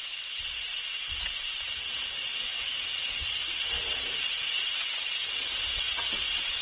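Instant Pot pressure-release valve opened for a quick release, venting steam with a steady hiss that grows slightly louder, a few faint ticks mixed in.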